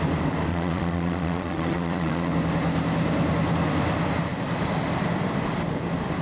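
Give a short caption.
Passenger train running on the line, heard from on board.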